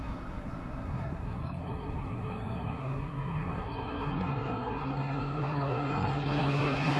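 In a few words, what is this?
engine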